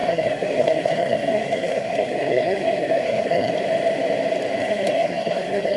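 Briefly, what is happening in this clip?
Steady hiss and hum of background noise, with a few faint ticks of paper as a small handmade paper flip book is thumbed through.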